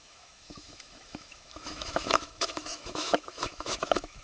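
Water splashing as a rainbow trout is grabbed and lifted out of the water by hand, a rapid run of irregular splashes from about two seconds in.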